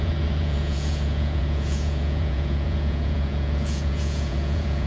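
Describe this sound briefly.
Semi-truck diesel engine running, heard from inside the cab as a steady low rumble.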